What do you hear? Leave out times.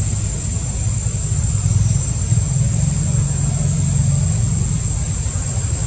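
Steady high-pitched insect drone over a low rumble.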